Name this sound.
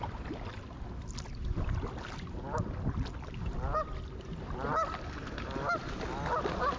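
goose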